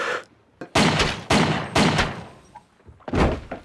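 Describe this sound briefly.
Handgun shots in a small enclosed cabin.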